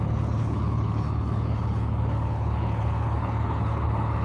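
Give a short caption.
Piper Dakota's six-cylinder Lycoming O-540 engine and propeller droning steadily in flight, heard inside the cabin.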